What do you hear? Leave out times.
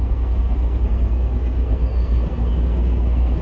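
Heavy diesel earthmoving machinery running steadily under load.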